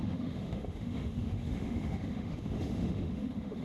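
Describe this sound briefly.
Dog sled running fast on packed snow with the brake on: a steady, rough rushing scrape of runners and brake dragging through the snow, mixed with wind on the microphone.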